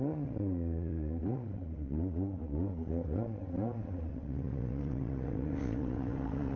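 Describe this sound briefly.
Yamaha XJ6 inline-four motorcycle engine heard from the rider's seat.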